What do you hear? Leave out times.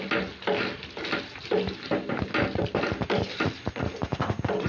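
Wooden spatula stirring mushrooms, onion and capsicum through a thick tomato gravy in a nonstick kadai: irregular scrapes and knocks against the pan.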